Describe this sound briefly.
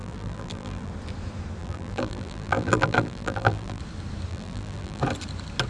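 Metal hand tools clicking and clinking against a model airplane's engine as its fittings are tightened by hand, in irregular clusters of sharp knocks.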